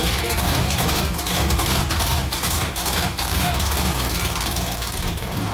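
Loud, unmuffled dirt-track stock car engine running close by, a dense low rumble that pulses unevenly.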